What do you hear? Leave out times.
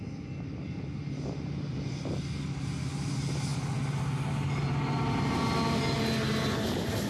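Metra commuter train arriving.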